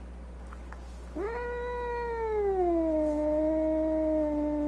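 A domestic cat giving one long, drawn-out yowl starting about a second in: it rises sharply, holds, then slides down to a lower pitch and carries on, slowly falling.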